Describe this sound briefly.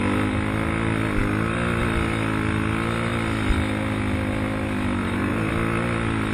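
Off-road vehicle engine running under way, its revs rising and falling again and again.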